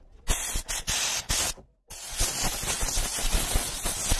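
Vapodil dry steam cleaner's gun jetting steam with a loud hiss: short bursts in the first two seconds, then one steady jet of about two and a half seconds that cuts off near the end.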